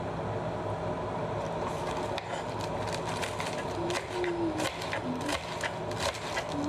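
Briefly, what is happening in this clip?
Knife chopping salad vegetables on a cutting board, in quick irregular knocks over a steady hum.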